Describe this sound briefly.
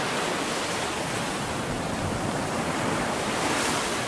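Ocean surf breaking on the shore.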